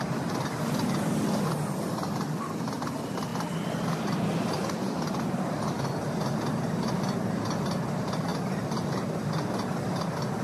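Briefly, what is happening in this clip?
Diesel locomotives of a freight train approaching, a deep engine rumble growing louder.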